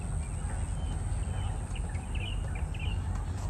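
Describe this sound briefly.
Outdoor ambience.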